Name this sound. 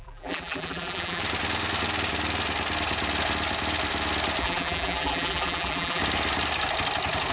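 motorcycle engine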